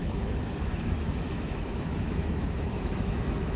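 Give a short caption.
Steady low rumble and hiss of a train running in the distance.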